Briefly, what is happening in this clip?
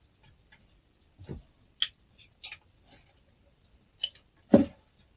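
Scattered small clicks and light knocks of things handled on a table.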